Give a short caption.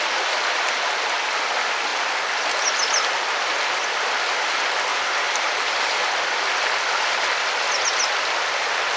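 Steady rush of flowing river water.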